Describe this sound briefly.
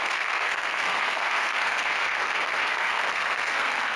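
Audience applauding, a dense, steady round of clapping from a roomful of people.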